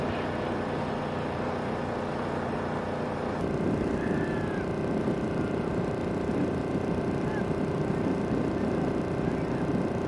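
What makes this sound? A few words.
jet aircraft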